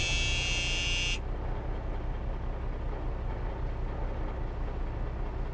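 A harsh buzzer-like tone with many overtones cuts off about one and a half seconds in, over a low vehicle rumble that carries on and stops abruptly near the end.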